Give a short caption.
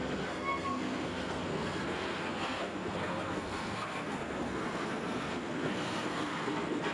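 Freight cars, covered hoppers and tank cars, rolling past close by: a steady rumble of steel wheels on rail with a rhythmic clickety-clack over the rail joints.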